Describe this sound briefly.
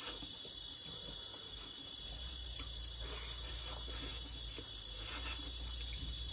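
Steady, unbroken chorus of crickets, with faint clicks and smacks from eating rice and meat by hand.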